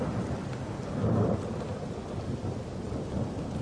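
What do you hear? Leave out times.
A thunderclap rumbling and dying away over steady rain.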